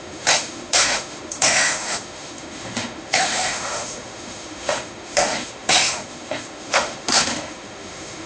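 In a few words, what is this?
spatula stirring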